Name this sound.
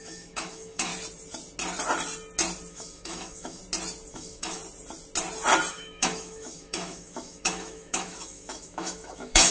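spatula and pan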